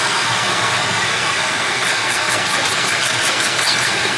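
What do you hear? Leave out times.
Jet engines and air rushing, heard inside the cockpit of a twin-engine business jet during its takeoff roll.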